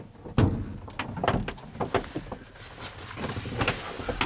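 Knocks and clunks in a Peugeot Boxer van's cab as someone climbs into the driver's seat, with a louder thump about half a second in and a run of smaller knocks after it.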